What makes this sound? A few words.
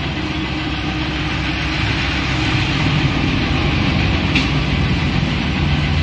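motor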